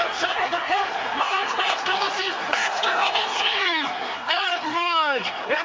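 A male race caller's fast, excited, high-pitched commentary calling a close horse-race finish, over a steady noisy haze of crowd sound.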